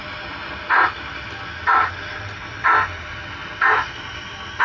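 Steam exhaust chuffs from the Youchoos DCC sound decoder in a Hornby OO model of the Stanier Pacific 'Sir William Stanier', played through the model's small speaker. There is one short chuff about once a second, evenly spaced, six in all.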